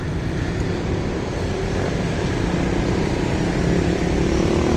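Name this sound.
traffic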